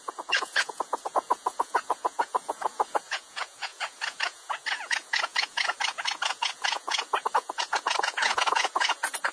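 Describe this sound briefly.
Chukar partridge calling.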